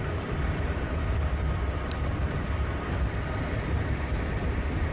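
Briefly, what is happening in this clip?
Car driving at speed along a snow-packed road, a steady loud rumble of engine, tyres and rushing air.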